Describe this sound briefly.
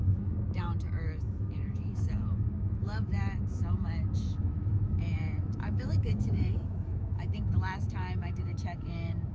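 Steady low rumble of road and engine noise inside a moving car's cabin, under people talking.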